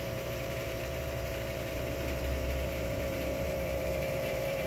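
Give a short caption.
Aquarium filter pump humming steadily, a constant motor drone with a low rumble underneath.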